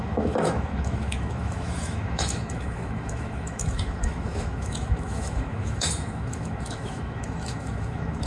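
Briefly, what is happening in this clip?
Eating by hand from steel plates: wet squishing as fingers mix rice and curry, and chewing. A few sharp clinks on the metal plates.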